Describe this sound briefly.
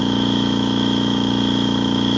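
MTI VTC-100PA vacuum spin coater running with a steady hum and a steady whine.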